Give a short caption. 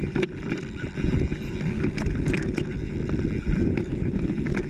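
Off-road vehicle's engine running steadily as it drives along a rough forest track, with scattered knocks and rattles as it goes over bumps.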